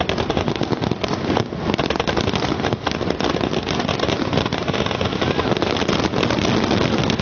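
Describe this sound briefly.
Aerial fireworks barrage: many shells bursting in rapid succession, a continuous string of sharp bangs and crackling.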